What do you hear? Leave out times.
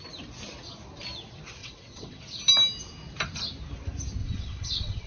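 Small metal parts and hand tools clicking and clinking against the bare front-axle steering knuckle of a Mahindra Bolero 4x4.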